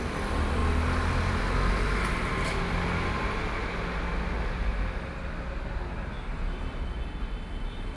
Sitting in the corner, Traffic Sound, Near the old settlements, Residents voice conversation, Binaural recording, Zoom H6+ Soundman OKM II